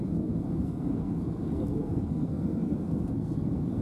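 Steady low rumble of a jet airliner's engines and rushing airflow, heard inside the passenger cabin.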